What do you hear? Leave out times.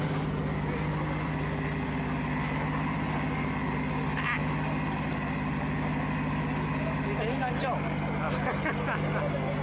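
A car engine idling steadily, with indistinct voices of people talking in the background.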